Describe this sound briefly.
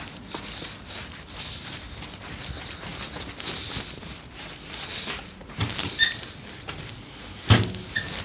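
Footsteps of a person walking over pavement and concrete.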